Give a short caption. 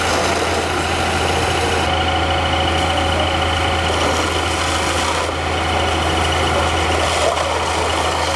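Fire engine's engine running steadily at constant speed while its pump feeds a hose, a strong low hum with a steady higher drone over an even hiss.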